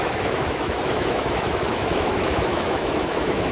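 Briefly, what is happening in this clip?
Waterfall rushing through a narrow rock chute, a steady roar of whitewater.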